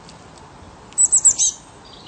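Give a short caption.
Small songbirds calling.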